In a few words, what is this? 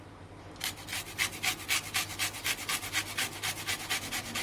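kitchen utensil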